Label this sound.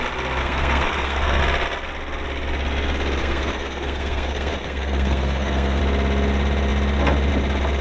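skid steer engine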